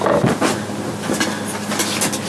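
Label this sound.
model kit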